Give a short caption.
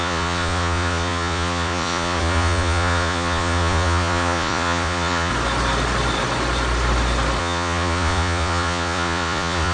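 Aquarium filtration equipment running.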